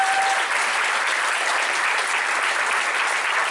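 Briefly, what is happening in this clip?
A room full of people applauding steadily.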